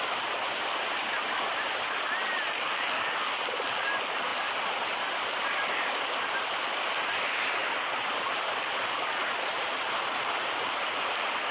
Soundscapes > Nature
Some crickets and water sound, also airplane Used my own phone to record. Enjoy!!
airplane, cricket, water